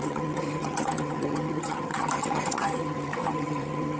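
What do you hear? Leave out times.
Irregular small clicks and taps of hard plastic as a LEGO bus model is handled and its hinged doors are swung open.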